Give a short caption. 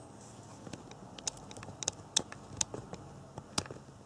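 Handling noises from a brushless RC motor and its cardboard box.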